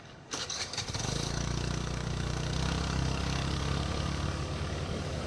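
Motor scooter engine starting about half a second in, then idling steadily.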